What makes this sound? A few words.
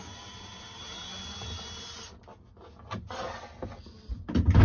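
drill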